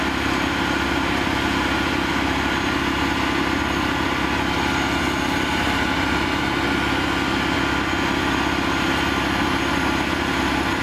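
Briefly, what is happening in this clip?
The mobile rail-welding machine's engine running steadily at a constant drone.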